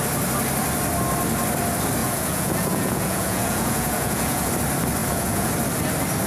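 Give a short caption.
Boat engine running steadily, heard from on board as the boat moves along a canal, with a constant drone and water and wind noise.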